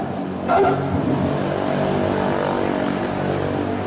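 An engine running steadily, holding one even pitch, with a short shouted drill command just before a second in.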